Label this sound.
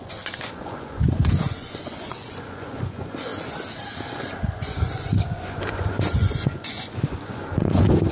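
spray paint can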